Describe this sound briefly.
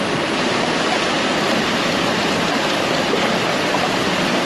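Heavy rain of a summer storm falling steadily.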